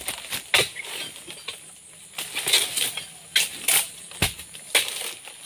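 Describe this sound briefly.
A long-poled harvesting sickle (egrek) hacking and pulling through oil palm frond stalks and fruit-bunch stems.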